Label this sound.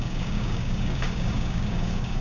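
hum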